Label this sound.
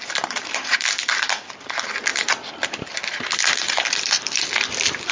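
bay leaves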